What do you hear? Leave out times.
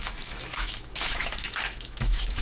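Foil trading-card packs crinkling and rustling as they are handled, lifted out of the box and set in a stack.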